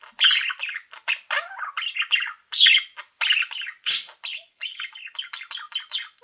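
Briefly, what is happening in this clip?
Budgerigars chattering: a continuous run of warbling chirps broken by short, sharp squawks.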